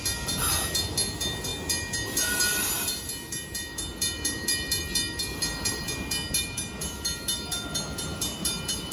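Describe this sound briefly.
Freight train of autorack cars passing a grade crossing: a steady rumble and rattle of wheels on rails.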